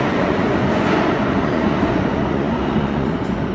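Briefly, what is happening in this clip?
New York City subway train passing through the station on a far track.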